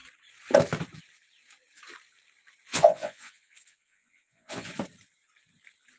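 Three short bursts of knocking and scraping, about two seconds apart, as burning firewood is pulled out from under the pot on a clay wood-fired stove to take the heat off before the rice is left to steam.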